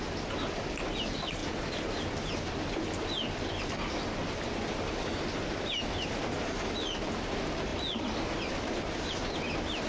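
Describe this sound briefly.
Small birds chirping again and again, short high chirps that fall in pitch, with soft squelching of rice and curry being mixed by hand and chewed underneath.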